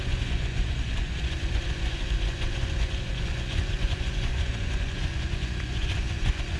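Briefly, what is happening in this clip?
Motorcycle engine heard from the rider's seat while riding, with steady wind rush on the microphone.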